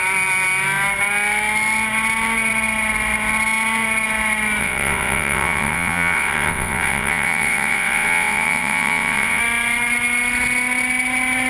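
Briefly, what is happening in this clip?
Go-kart engine running hard on track, its pitch rising on the straights and falling each time the throttle is lifted for a corner.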